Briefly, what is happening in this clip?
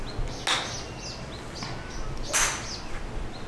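A golf club chipping a ball off a driving-range hitting mat.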